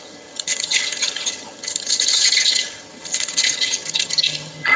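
Sesame seeds sprinkled by hand, pattering lightly onto parchment paper and soft bun dough in several short rustling bursts. Near the end come two sharp clicks in quick succession.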